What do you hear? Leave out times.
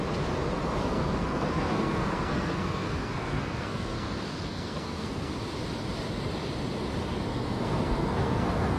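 Ocean surf breaking on a sandy beach.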